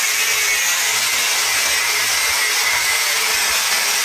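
Angle grinder with a thin cut-off disc cutting through a steel pipe, a steady high-pitched whine over a grinding hiss.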